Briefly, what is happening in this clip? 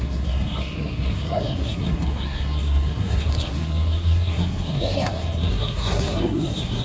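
Chickens clucking: a dense stream of quick high chirps with a few lower clucks, over a steady low rumble.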